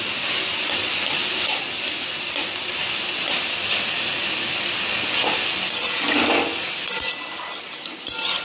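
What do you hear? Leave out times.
Metal spatula stirring and scraping a frying vegetable mix in a metal kadai, with frequent short clinks and scrapes against the pan over a steady sizzle.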